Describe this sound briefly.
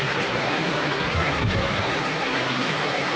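Steady, even hiss of background noise, with a few soft low thumps.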